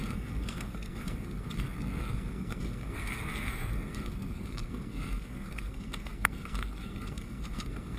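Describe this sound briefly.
Wind noise on a rider's head-mounted camera microphone as a horse canters across soft turf, with the horse's dull hoofbeats under a steady low rumble.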